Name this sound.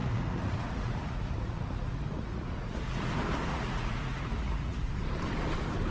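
ocean waves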